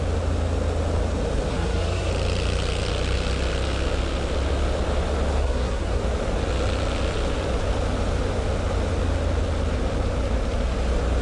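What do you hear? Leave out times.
Triumph Street Scrambler 900's parallel-twin engine through a Zard aftermarket exhaust, running hard on the open road, its pitch rising and falling as the throttle is rolled on and off.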